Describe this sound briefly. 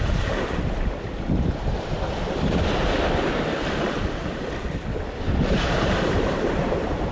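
Sea waves surging and breaking on the shore.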